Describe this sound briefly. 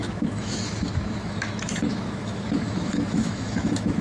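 Two people eating rice and chicken by hand: irregular chewing, mouth clicks and smacks, with soft squishes of fingers working rice on the plates.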